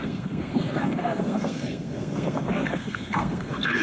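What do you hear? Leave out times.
Men talking in short stretches, in words the recogniser did not write down, over a steady low rumble of background noise.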